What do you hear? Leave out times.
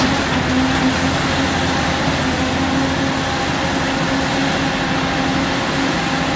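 Volvo crawler excavator's diesel engine running steadily as it digs.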